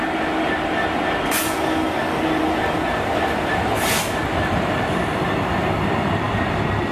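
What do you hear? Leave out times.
A GB Railfreight Class 66 diesel-electric locomotive with its EMD two-stroke engine runs close by.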